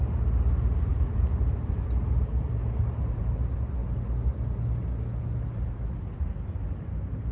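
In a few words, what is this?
road traffic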